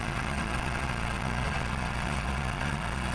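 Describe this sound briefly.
Heavy diesel engines running steadily: a transit mixer truck discharging concrete into a slipform machine that casts the concrete road divider.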